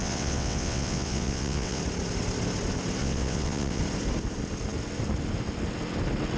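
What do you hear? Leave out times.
Racing kart's engine running hard, recorded on board.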